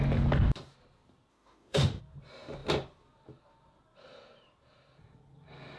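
A loud, low booming drone cuts off suddenly about half a second in. Then comes a hard thud of a body hitting a wooden door, a lighter knock against it a second later, and two faint heavy breaths.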